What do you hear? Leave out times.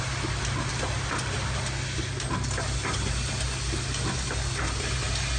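Mist sprayer and lotion pump assembly machine running: a steady low hum under a hiss.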